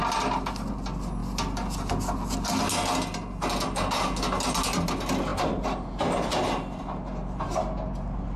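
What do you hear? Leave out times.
Steel band-saw blade of a Wood-Mizer LT40 sawmill being worked off its wheels by hand after detensioning: irregular scrapes, clicks and rattles of the thin band against the wheels and the steel blade housing, over a steady low hum.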